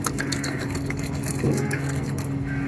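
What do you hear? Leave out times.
Vinegar pouring from a plastic bottle into a glass mason jar: a soft trickle with small splashes and drips, over a faint steady low hum.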